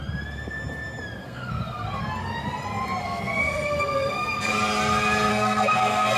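Fire engine siren wailing up and down, with a second siren tone slowly climbing, getting louder as the engine approaches. About four and a half seconds in, a steady low, many-toned blast starts over it, like the engine's air horns.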